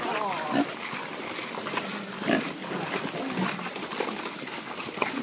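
Pigs grunting now and then at irregular intervals while they root in the mud.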